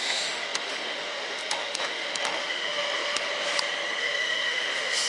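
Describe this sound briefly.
London Midland electric multiple unit running past the platform, its motors giving a steady high whine over the rumble of the wheels.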